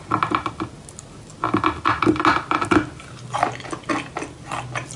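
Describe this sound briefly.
Chewing a mouthful of chalk bitten from a large block.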